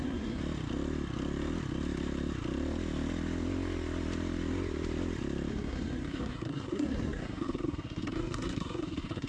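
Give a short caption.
Dual sport motorcycle engine running under way on a dirt trail, its note shifting a little with the throttle.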